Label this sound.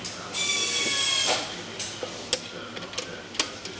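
power screwdriver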